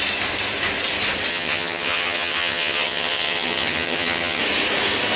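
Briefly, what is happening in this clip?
Norfolk Southern mixed freight train's cars (refrigerated boxcars and covered hoppers) rolling past close by.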